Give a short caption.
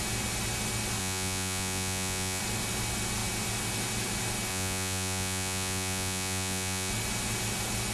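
A loud, steady mechanical hum with hiss, unchanging throughout, with several constant pitched tones running through it.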